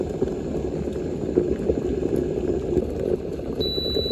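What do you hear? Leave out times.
Cocklebur tea boiling in a glass kettle.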